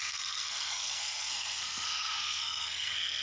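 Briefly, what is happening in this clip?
Handheld electric angle grinder running steadily, grinding along a seam on a steel plate, a continuous high whine with hiss.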